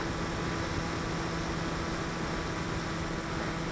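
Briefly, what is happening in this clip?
Model aircraft's motor and propeller heard from a camera on board, a steady drone over a rush of wind noise.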